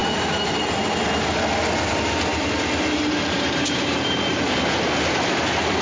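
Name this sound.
freight train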